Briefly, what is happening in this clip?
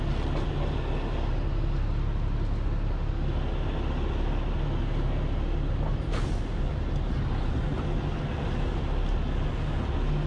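Heavy truck's diesel engine running steadily at low speed, heard from inside the cab.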